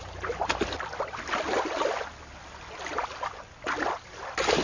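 Water splashing and sloshing, with a louder splash about four seconds in as a killer whale lands in a show pool.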